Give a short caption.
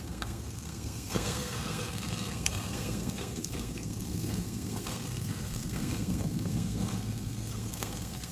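Skin-on northern pike fillet sizzling steadily on a hot gas grill grate.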